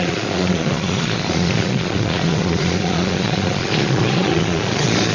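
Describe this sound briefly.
Steady road-traffic noise at a busy junction.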